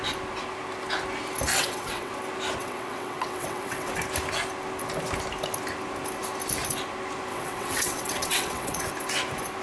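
Two small dogs play-fighting: scuffling with short sharp snaps and yips scattered throughout, the loudest about a third of half a second in, around one and a half seconds in and near the end.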